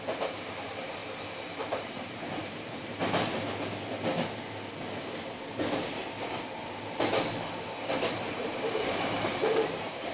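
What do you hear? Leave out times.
A JR Kyushu 817 series electric train running, heard from inside its cab: a steady rolling noise with wheels knocking over rail joints and points.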